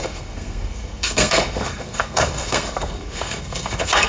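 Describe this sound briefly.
Brother inkjet printer printing.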